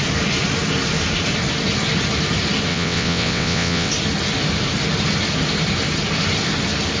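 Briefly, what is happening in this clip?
Running water.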